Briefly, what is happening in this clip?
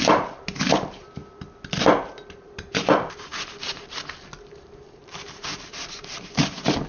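Chef's knife slicing onion on a wooden cutting board.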